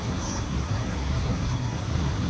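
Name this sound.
insect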